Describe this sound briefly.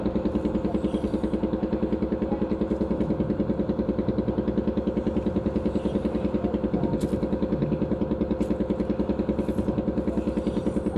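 An engine idling steadily, with an even, rapid pulse and no change in speed.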